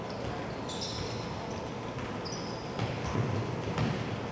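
Basketball bouncing on a hardwood gym floor during a scrimmage, with short high sneaker squeaks and the steady noise of a large hall. The heaviest thuds come a little past halfway.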